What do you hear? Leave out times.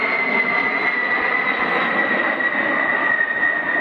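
A Boeing B-52 Stratofortress bomber flying past, its eight Pratt & Whitney TF33 turbofan engines giving loud jet noise with a high whine that slowly falls in pitch as the aircraft moves away.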